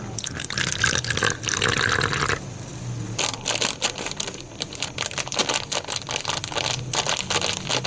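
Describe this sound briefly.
A metal nut and tools handled on a wooden surface: scattered knocks and clicks.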